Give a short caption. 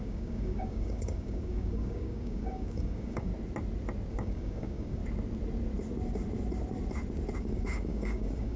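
Small brush scrubbing lacquer thinner over a graphics card's circuit board around the GPU and memory chips.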